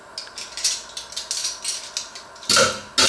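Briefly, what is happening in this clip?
Dishes being washed by hand at a kitchen sink: tap water running on and off, with clinks and clatters of metal bowls, pots and cutlery being handled and rinsed, and a few sharp knocks.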